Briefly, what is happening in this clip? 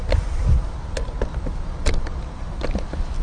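Outdoor wind buffeting the microphone as a low, uneven rumble.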